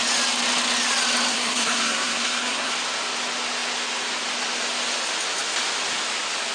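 A 2001 Toyota Echo's four-cylinder engine idling steadily while it drives a newly installed high-output alternator that is charging. A steady hum runs under it and fades out about five seconds in.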